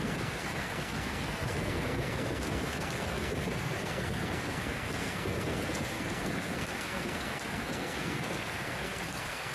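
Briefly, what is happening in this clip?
Steady rain with low rolls of thunder.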